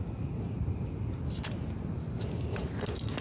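Low steady outdoor background rumble with a few light clicks and taps, one about one and a half seconds in and a quick cluster near the end, as a wooden ruler and small persimmon fruits are handled and set down on concrete pavement.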